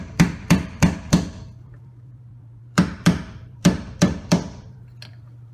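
Claw hammer striking a plastic pipe fitting held over a rear wheel hub's dust cap, driving the cap into the hub evenly: a run of five quick blows, about three a second, a pause, then another run of five, and a light tap near the end.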